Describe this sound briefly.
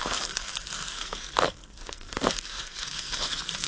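Dry fallen leaves crackling and rustling in irregular bursts as a hand brushes them aside around a porcini mushroom and pulls it up.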